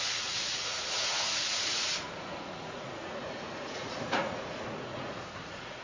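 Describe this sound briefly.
Oxy-acetylene cutting torch hissing steadily as it cuts 3/16-inch steel plate, getting louder and softer in steps.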